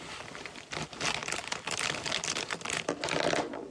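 Hands handling a fabric pencil case packed with markers and pens: the flap is pulled back, the fabric rustles and the pens click and rattle against each other in a quick run of small clicks. The handling is loudest near the end.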